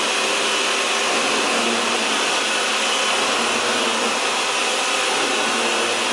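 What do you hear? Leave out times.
Large gantry milling machine face-milling a metal plate with coolant: a steady, loud cutting noise from the spinning cutter, with a faint steady whine.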